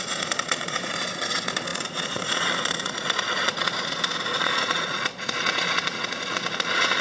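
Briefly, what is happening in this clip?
Stick-welding arc burning a 1/8-inch E6010 rod on carbon steel: a steady, harsh crackling hiss.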